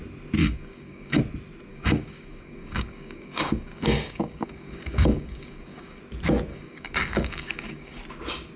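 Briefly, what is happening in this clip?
Folding knife cutting a pineapple on a wooden cutting board: irregular sharp knocks as the blade goes through the fruit and strikes the board.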